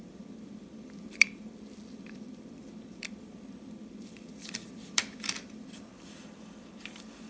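Clear plastic coin capsules with 1 oz silver coins clicking and tapping as gloved hands turn them and set them down. A handful of sharp separate clicks, the loudest about one and a half seconds in and a few more around five seconds in, over a steady low hum.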